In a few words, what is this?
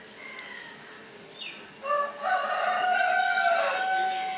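rooster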